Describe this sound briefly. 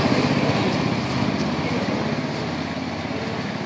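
Outdoor street ambience: vehicle traffic with distant voices, a steady wash of sound that slowly fades.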